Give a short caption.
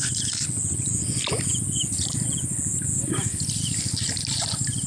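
Steady high-pitched insect drone with a fainter repeated chirping under it, and now and then a light click or rustle as the fishing net is handled.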